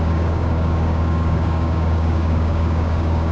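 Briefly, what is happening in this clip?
Cessna 162 Skycatcher's Continental O-200 four-cylinder engine and propeller at full takeoff power, a loud steady drone heard from inside the small cabin through the takeoff roll and climb-out.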